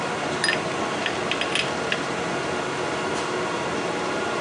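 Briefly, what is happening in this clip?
Steady mechanical hum of a running machine in a metal workshop.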